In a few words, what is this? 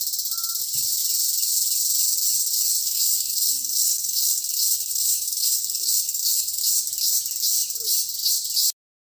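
insects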